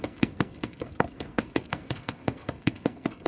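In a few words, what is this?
footsteps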